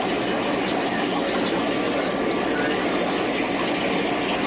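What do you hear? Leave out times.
Aquarium aeration running: a constant rush of churning water and rising air bubbles in the tank.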